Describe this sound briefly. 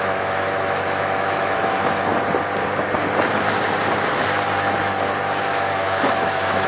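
Steady hum of a boat engine underway, with water rushing along the hull and wind buffeting the microphone in short gusts.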